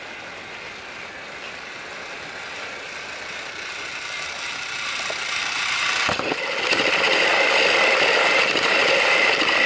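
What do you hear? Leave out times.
Battery-powered Trackmaster toy train's motor and gears whirring steadily on plastic track.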